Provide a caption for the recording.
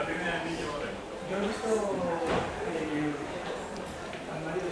Soundscapes > Urban
Eindhoven public library, point 4 / / / 11:00 - 11:05 . ...Wednesday November 12 2025!! Recorded with my ZOOM H5 Frequent sounds: Sounds from the cafe bleeding through, conversations, giggles and chairs shuffling.
field, ambient, atmophere, recording